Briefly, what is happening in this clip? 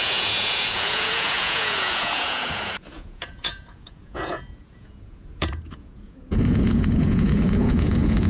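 A power tool cutting metal.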